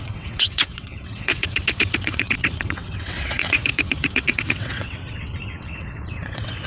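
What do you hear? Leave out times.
Caged francolin (teetar) calling.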